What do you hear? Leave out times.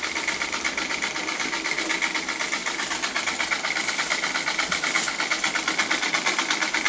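Small experimental single-acting rotary-valve steam engine running steadily on steam from a small vertical boiler, making a rapid, even mechanical beat.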